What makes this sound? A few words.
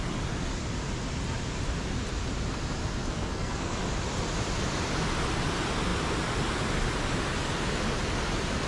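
waterfall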